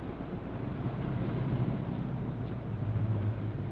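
City street traffic: vehicle engines running in a steady, loud low rumble that starts suddenly and swells a little partway through.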